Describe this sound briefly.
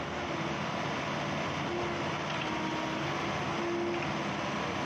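Kobelco SK75 excavator running, its diesel engine and hydraulics working as the boom and bucket move.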